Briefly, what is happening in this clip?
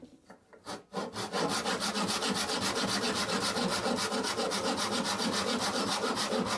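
Saw cutting through a walnut chair leg in rapid, even back-and-forth strokes, to break the old leg apart so the stretcher joined into it comes out intact.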